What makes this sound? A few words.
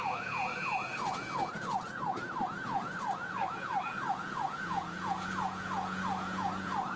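siren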